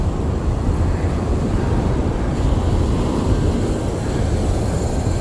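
Wind buffeting the microphone over waves breaking on the beach: a steady, loud, low rumble with a hiss.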